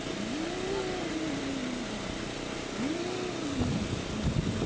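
Outdoor noise with a pitched sound that rises and falls twice, then wind buffeting the microphone from about four seconds in.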